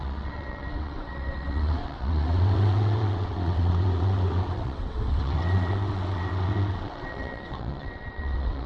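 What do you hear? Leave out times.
Tracked snow groomer's diesel engine running steadily.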